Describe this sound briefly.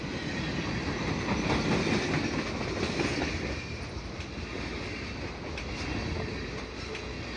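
Freight train cars rolling past close by: a steady rumble with wheels clacking over the rail joints.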